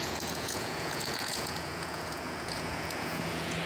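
Shih Tzu chewing at a plastic snack wrapper, the packaging crinkling and crackling in quick irregular clicks that are thickest about one and a half seconds in.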